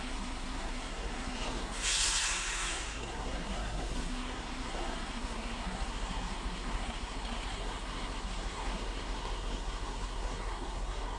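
Heavy goods lorry's diesel engine running steadily, with a short burst of air-brake hiss lasting about a second, some two seconds in.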